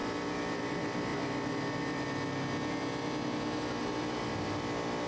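A steady, loud engine hum that holds an even pitch and level throughout.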